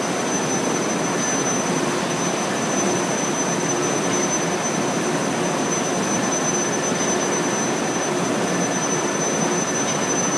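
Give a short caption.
Steady loud industrial running noise of a steel-mill induction billet heating line and its roller conveyors, with a thin high whine throughout.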